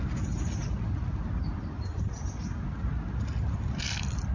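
Outdoor background: a steady low rumble, with a few short, faint high chirps in the first half and a brief rustle near the end.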